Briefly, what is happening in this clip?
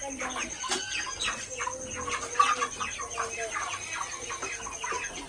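A flock of broiler chickens clucking and calling over one another, many short overlapping calls, with a faint steady high-pitched whine underneath.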